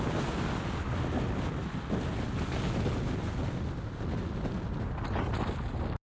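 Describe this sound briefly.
Wind buffeting a GoPro's microphone over the steady rumble of a car driving along a city road.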